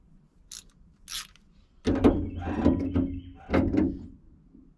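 Cam lock hardware being worked into a steel toolbox door. Two light metal clicks come in the first second and a half, then about two seconds of rattling and scraping of metal on metal.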